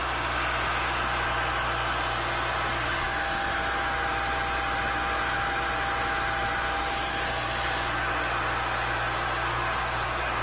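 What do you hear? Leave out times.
Alexander Model 3A pantograph engraving and milling machine running, its spindle driving an engraving cutter through a metal watch-dial chapter ring to cut the outer edge: a loud, steady machine whine with a high tone.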